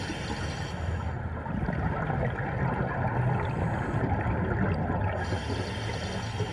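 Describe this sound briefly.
Scuba diver breathing through a regulator underwater.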